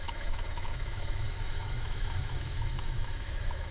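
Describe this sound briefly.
Motorcycle running at low speed over a rough dirt lane, a steady low engine and road rumble with a few small clicks and rattles.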